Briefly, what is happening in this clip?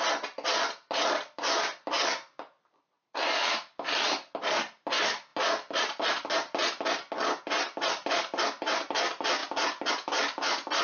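Rapid hand strokes of a pointed tool scratching lines into a blackboard. A few slower strokes and a short pause come first.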